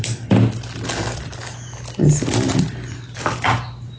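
Clear plastic jewelry bag crinkling in irregular bursts as it is handled.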